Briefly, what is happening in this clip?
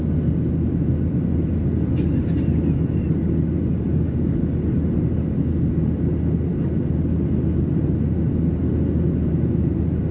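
Steady cabin noise inside a Boeing 737-800 in flight: a constant low rumble of the CFM56 engines and airflow over the fuselage, with a faint steady hum above it.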